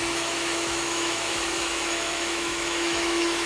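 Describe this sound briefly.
Countertop blender running, blending a wet marinade of peppers, garlic, spices and a little water in its plastic jar.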